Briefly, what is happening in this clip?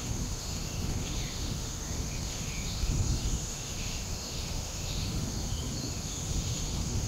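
A steady high insect trill, like crickets, runs under many short, high chirps from small birds scattered through it, over a constant low rumble.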